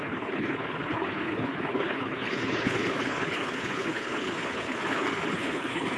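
Steady background noise with no speech: an even hiss and rumble picked up by the recording microphone, with a few faint clicks and a thin high hiss joining from about two and a half seconds in until just before the end.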